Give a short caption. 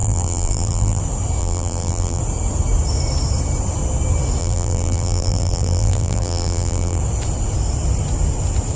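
Steady high-pitched insect chorus in tropical forest.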